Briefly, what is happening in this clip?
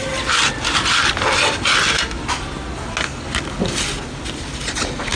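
A plastic CD jewel case and its paper booklet being handled.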